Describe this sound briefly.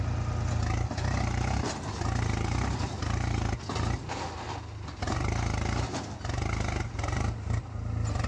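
A Swaraj 735 XT tractor's three-cylinder diesel engine running under heavy load, its level rising and falling repeatedly as it revs to pull a loaded trailer out of deep sand: the tractor is bogged down.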